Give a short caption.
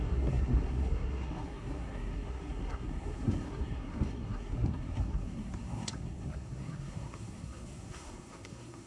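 Car heard from inside the cabin while driving on a wet city street.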